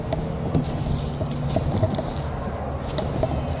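Soft, irregular footsteps and scuffs on dirt ground with a few handling taps, over a faint steady low hum.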